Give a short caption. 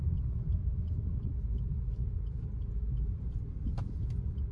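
Car cabin noise while driving: a steady low rumble of engine and tyres on the road.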